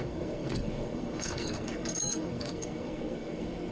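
Small steel gunsmith's punches clinking and rattling against each other as they are picked through. There is one knock just under a second in, then two short bursts of ringing metal clinks, the louder one a little past two seconds in.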